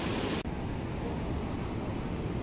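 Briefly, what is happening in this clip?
Flood-swollen, muddy river rushing, a steady dense noise of fast water.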